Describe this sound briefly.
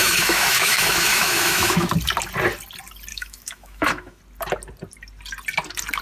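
Kitchen tap running in a loud, steady rush onto raw chicken pieces as they are rinsed by hand in a bowl.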